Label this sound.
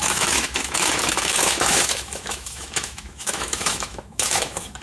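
rustling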